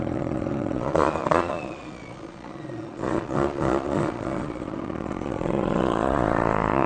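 Mazda FD RX-7's turbocharged 13B rotary engine idling, with a few knocks, then pulling away under load, its note rising steadily as the car accelerates.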